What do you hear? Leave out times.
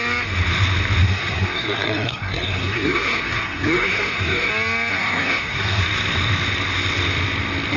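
Racing quad's engine heard from a camera mounted on the quad, revving up and falling back again and again through the corners with quick rising sweeps as it pulls through the gears.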